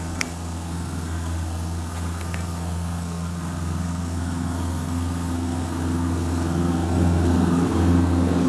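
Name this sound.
airplane engine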